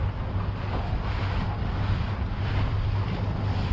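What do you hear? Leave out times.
Outboard motor running steadily as a small aluminium boat travels across choppy sea, with wind buffeting the microphone and water rushing and splashing at the hull.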